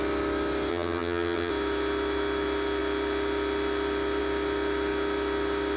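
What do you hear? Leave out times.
Pressure washer running steadily with a constant hum while water sprays from the wand onto the deck boards.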